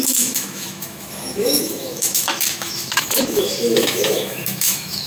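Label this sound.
bird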